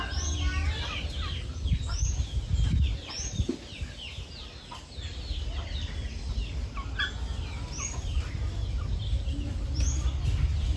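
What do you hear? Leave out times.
Farmyard birds: chickens clucking amid many rapid high chirps of small birds.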